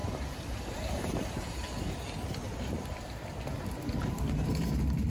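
Wind buffeting the microphone: a low, uneven rumble that eases in the middle and builds up again near the end.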